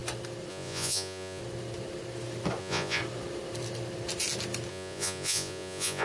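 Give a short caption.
Neodymium ring magnets and steel washers clicking together as they are stacked by hand onto a stainless screw: a dozen or so sharp metallic clicks at uneven intervals.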